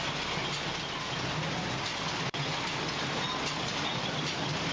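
Ride-on miniature train running, heard from a carriage: a steady rumble and rattle of the moving train, broken by a brief dropout about halfway through.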